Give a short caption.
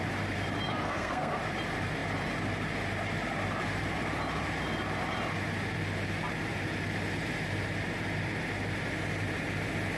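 Truck-mounted down-the-hole (DTH) borewell drilling rig at work: its engine and air compressor run steadily with a hiss of compressed air blowing slurry out of the bore.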